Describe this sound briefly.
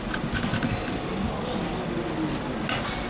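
Small sharp clicks and taps of a precision screwdriver working on the screws in a Samsung Galaxy Note 9's internal frame.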